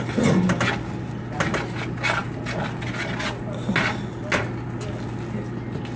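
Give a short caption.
A spoon scraping through baked chicken dressing and clinking against the sides of a metal baking pan, several sharp clinks with softer scraping between them, over a steady low hum.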